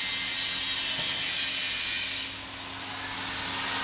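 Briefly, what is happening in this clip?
Album gilding and edge-grinding machine running, with a steady rasping hiss from its grinding unit over a low motor hum.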